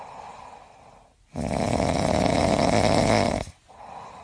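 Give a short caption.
A sleeping man snoring.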